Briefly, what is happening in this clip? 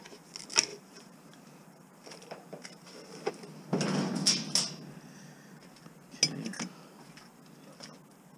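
Scattered metal clinks and knocks of hand tools working on parts of a commercial washing machine being taken apart for scrap.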